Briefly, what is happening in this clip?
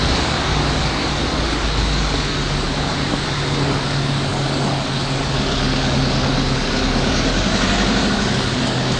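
Steady low rumble and hum of a distant E235-series electric train pulling slowly into a station, with a few low humming tones that step in pitch now and then.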